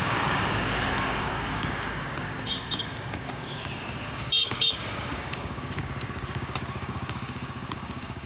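A passing motor vehicle's engine, loudest at first and fading, with faint taps of a football being juggled on the feet. Two short high-pitched horn toots sound about four and a half seconds in, the loudest thing here, after a fainter one about two and a half seconds in.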